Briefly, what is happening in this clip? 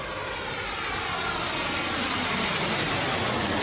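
Jet airliner flying past.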